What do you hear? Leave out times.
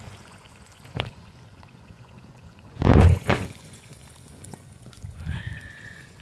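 Sprat frying in a shallow pool of oil on a flat metal plate over a wood fire, a faint sizzle and bubbling, broken by a few dull thumps.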